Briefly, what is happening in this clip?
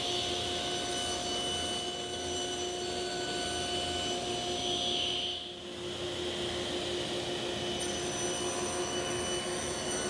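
Table saw running and cutting boards: a steady motor whine with the hiss of the blade in the wood.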